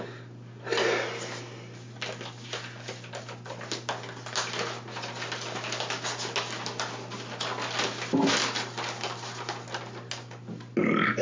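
A sheet of paper rustling and crinkling as it is taken out, unfolded and handled, with many small crackles. Near the end comes a loud, short throaty vocal sound in two parts.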